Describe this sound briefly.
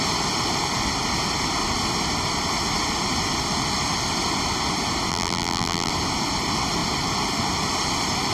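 Waterfall rushing.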